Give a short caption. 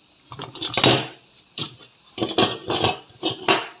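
Small metal workbench tools being handled and set down.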